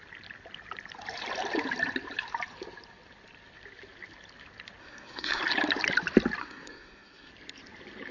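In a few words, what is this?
aquarium water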